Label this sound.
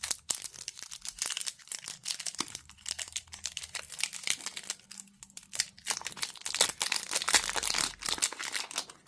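plastic packaging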